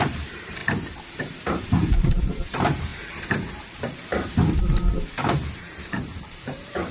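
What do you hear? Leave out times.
Automatic folding-mask production machine running in a steady cycle.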